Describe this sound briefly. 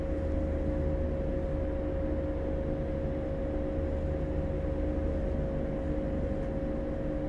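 Inside a JR 115-series electric car, KuMoHa 114-501, standing with its under-floor equipment humming: two steady, unchanging tones over a low rumble, with no rise in pitch from the traction motors.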